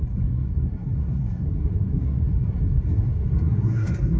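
Airliner cabin noise as the plane rolls along the runway after landing: a steady low rumble of engines and wheels, heard from inside the cabin and growing slightly louder near the end.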